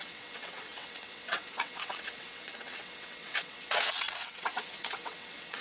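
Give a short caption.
Metal clinks and taps of swivel casters, nuts and washers being handled and set onto a flat steel base on a steel bench top: scattered sharp clicks.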